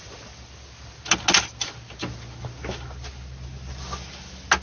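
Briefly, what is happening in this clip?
Sharp clicks and taps from hands working the thread through a Baby Lock Imagine serger's plastic thread guides.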